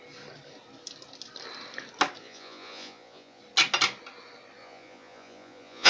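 A sponge dabbed and rubbed over a paper stencil: soft scuffing, with four sharp taps, one about two seconds in, two close together about four seconds in, and one near the end.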